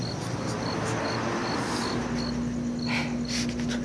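Crickets chirping steadily, about two or three short high chirps a second, with a man's sniffs and shaky breathing over them. A low steady hum starts about one and a half seconds in.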